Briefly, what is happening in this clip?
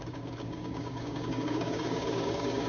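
Small black vintage-style electric sewing machine stitching a seam through quilt fabric strips.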